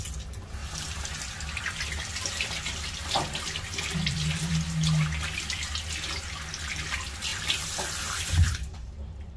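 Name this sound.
water tap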